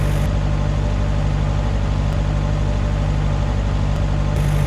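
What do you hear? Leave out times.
1955 Ferguson TO35 tractor's gasoline engine running steadily at a low, even speed.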